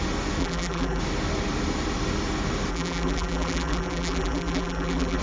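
Johnston street sweeper running at working speed, heard from the cab: a loud, steady drone of the engine and its suction fan.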